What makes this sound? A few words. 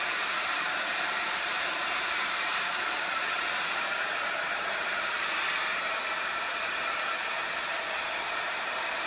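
hair dryer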